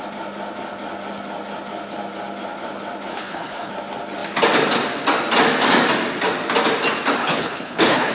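A steady hum, then from about four and a half seconds in a bank of electromechanical relays clattering rapidly for about five seconds, with one sharp clack near the eighth second, as they switch the lights of an illuminated mimic display board.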